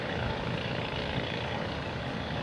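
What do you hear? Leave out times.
Steady engine drone with faint humming tones, unchanging throughout.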